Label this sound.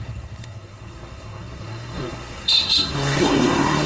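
vehicle engine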